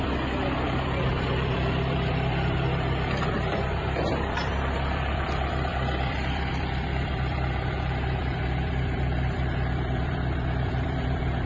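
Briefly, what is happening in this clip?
Farm loader tractor's diesel engine running steadily, with a few short clanks from the load on its forks.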